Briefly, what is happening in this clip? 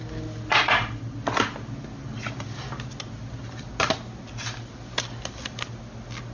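Trading cards and hard plastic card holders being handled on a table: a few short clicks and rustles.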